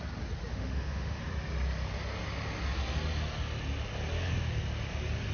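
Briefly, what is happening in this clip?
Motorcycle and scooter engines running as the bikes ride through floodwater, with water splashing around them.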